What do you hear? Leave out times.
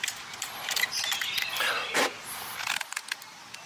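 Hand and power tools taking screws out of the wooden rocking chair frame.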